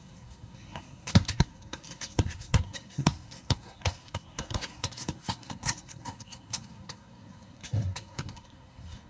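A football being worked between the feet on concrete: a fast, uneven run of taps and knocks from ball touches and trainers on the slab, starting about half a second in and thinning out, with a few more about seven and a half seconds in.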